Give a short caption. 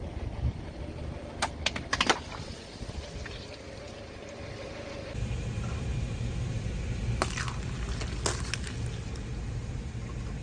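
Car tyre rolling slowly over and crushing small objects on asphalt.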